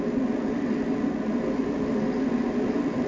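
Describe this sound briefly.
Steady low mechanical drone of underground colliery machinery running, with a few faint steady hum tones above it.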